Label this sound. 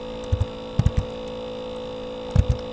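mouse click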